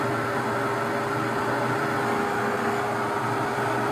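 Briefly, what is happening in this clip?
Flex-shaft drain-cleaning machine running steadily, its motor spinning the cable inside the corrugated sheath fed down a blocked urinal drain pipe.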